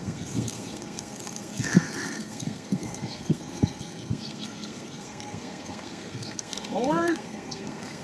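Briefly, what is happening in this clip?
Small crunches of footsteps on gravel and the rustle of a plastic birdseed bag.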